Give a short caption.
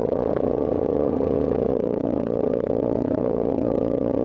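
Yamaha Grizzly ATV engine running steadily while the quad crawls over a rocky trail, with light clatter over it.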